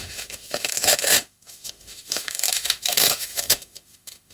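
Handmade paper surprise packet being unfolded and pulled open by hand: paper crinkling and rustling in three bursts, then quiet for the last second.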